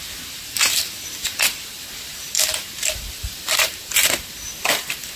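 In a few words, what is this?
snapping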